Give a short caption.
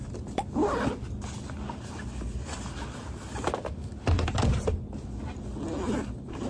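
Bag being unpacked onto a desk: a zipper opening, rustling handling, and items set down on the desktop with a few sharp knocks and thuds.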